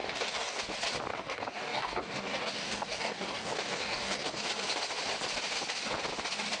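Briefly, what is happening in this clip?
Passenger train running at speed, heard from a window seat: a steady rush of wind and rail noise, broken by a few sharp clacks of the wheels over rail joints.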